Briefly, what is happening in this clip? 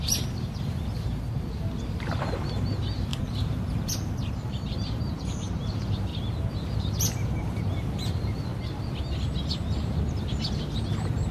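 Birds chirping on and off, short high notes with a few sharper, louder ones, over a steady low background rumble.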